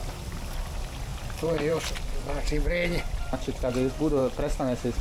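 People talking, with a laugh about halfway through, over the bubbling of pork fat and rinds simmering in a large kettle as they render down into cracklings.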